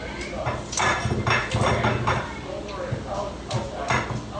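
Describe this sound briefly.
Several sharp knocks and clatters of objects being handled, irregularly spaced, with faint talk in the background.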